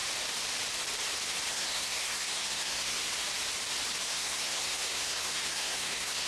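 Steady rush of a high waterfall's falling water, an even hiss with no breaks.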